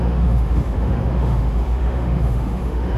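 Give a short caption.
Class 222 Meridian diesel multiple unit passing close by at speed.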